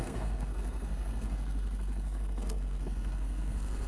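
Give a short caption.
A quad (ATV) engine running as it is ridden along a snowy trail.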